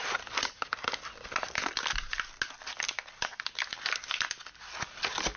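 Plastic blister pack with a cardboard backing being torn open and crinkled by hand: a run of irregular crackles and snaps.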